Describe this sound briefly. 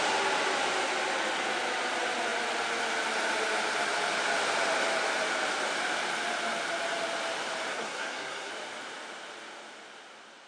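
JR East E001 series Shikishima train running past: a steady rushing rumble with several whining tones that slowly fall in pitch.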